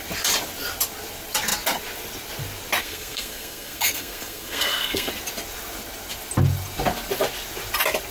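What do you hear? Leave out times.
Scattered light clicks and knocks at an irregular pace, like objects or utensils being handled, with one heavier thump late on.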